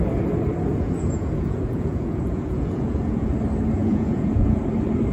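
A low, steady rumble from the sky under gusting wind on the microphone: the unexplained 'strange sounds' heard ahead of a storm, with no traffic about.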